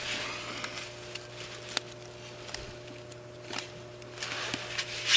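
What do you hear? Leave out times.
Dry grass and stick kindling catching fire.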